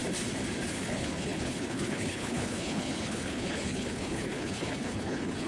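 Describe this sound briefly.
Freight cars of a passing train rolling by: refrigerated boxcars, tank cars and covered hoppers. Their steel wheels on the rail make a steady rumble.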